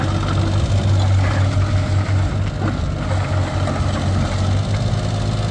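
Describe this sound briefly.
Yanmar Super ViO20 mini excavator's diesel engine running steadily while the boom and arm are worked.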